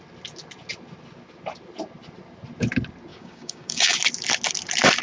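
Foil wrapper of a trading-card pack being torn open and crinkled by hand: a few faint handling clicks at first, then loud crackling and tearing from about four seconds in.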